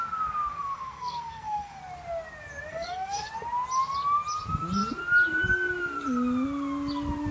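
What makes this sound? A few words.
siren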